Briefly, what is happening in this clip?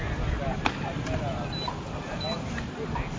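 Ballfield ambience: faint, scattered voices of players calling out over a steady low rumble.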